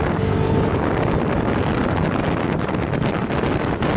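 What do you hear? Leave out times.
Yamaha NMAX scooter ridden along with wind rushing over the microphone.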